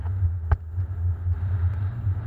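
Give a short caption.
Wind buffeting the camera's microphone: a steady low rumble.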